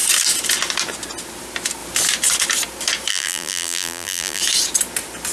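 A square sheet of origami paper being folded diagonally and creased by hand: soft, crisp paper rustles and crackles, coming irregularly.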